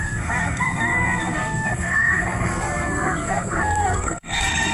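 Many gamecocks crowing over one another, several calls overlapping at once; the sound breaks off abruptly about four seconds in.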